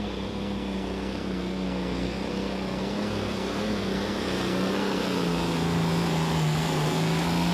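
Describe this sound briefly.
A John Deere 4450 super stock pulling tractor's turbocharged engine runs hard under full load while pulling the sled.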